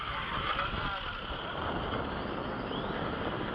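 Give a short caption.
Radio-controlled cars running on an asphalt track: a steady whir of motors and tyres.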